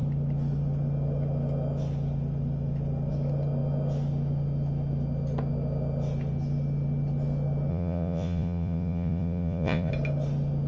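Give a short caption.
Metal Funko Soda can being handled and opened.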